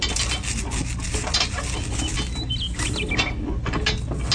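Small toy tractor's geared motor running, with fast irregular clicking and rattling of plastic gears and parts over a steady low hum.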